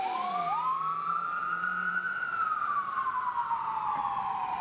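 Emergency vehicle sirens wailing as an ambulance passes: one siren tone drops away in the first second while a second wail rises for about two seconds and then slowly falls. The sound cuts off suddenly near the end.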